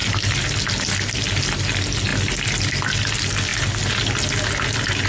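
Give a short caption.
Marinated chicken pieces frying in hot oil in a wok.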